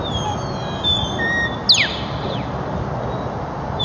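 Sheepdog handler's whistle giving a command to a working dog. A short high note and a brief steady note are followed about two seconds in by a loud, fast falling note.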